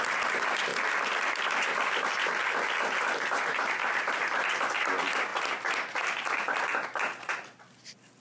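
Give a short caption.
Audience applauding, a standing ovation.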